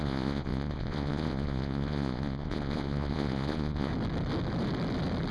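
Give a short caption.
Loud, steady wind rushing on the microphone of a camera on a motorcycle moving at road speed, mixed with the motorcycle's running noise.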